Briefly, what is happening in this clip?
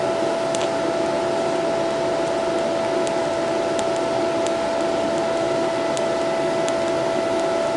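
TIG welding arc from a YesWelder TIG 200P running a bead along a 1/8-inch plate: a steady, even hiss with a constant mid-pitched whine, broken by a few faint ticks.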